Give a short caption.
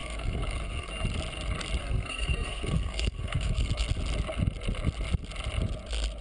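Wind rumbling over an action camera's microphone on a cyclocross bike being raced, with the bike rattling and jolting over rough ground throughout.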